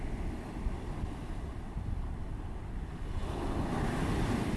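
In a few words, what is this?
ocean waves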